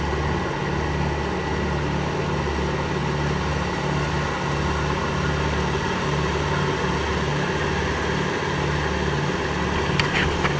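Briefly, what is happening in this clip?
Charter fishing boat's engine running steadily at cruising speed, a low wavering throb under a rush of wind and water from the wake.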